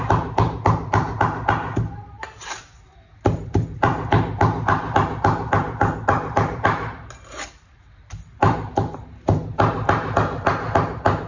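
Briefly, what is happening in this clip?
Cleaver chopping raw meat into mince on a wooden cutting board.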